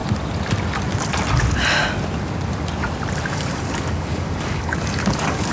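Swimming-pool water lapping and splashing softly around a person standing in it, with a slightly louder splash about one and a half seconds in.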